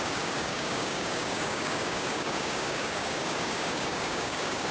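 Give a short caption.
Falls Creek's whitewater cascade rushing down a granite chute at peak snowmelt flow, a steady roar of water.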